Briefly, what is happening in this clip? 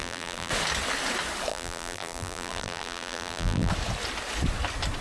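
Sea water rushing along the hull of a Nicholson 35 sailing yacht running downwind in a following sea.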